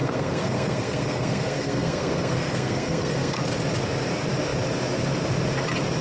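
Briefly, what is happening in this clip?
A steady fan-like hum, with a few light, sharp metal clicks and taps from a screwdriver working at the back of the engine block.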